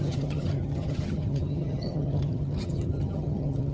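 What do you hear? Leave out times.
Steady low hum and rumble of a commuter train standing at a station, heard from inside a double-decker Green car, with faint voices and a few short knocks over it.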